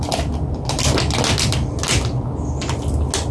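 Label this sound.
food crunching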